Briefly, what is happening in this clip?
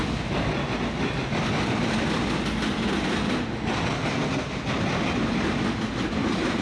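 A freight train of autorack cars rolling past.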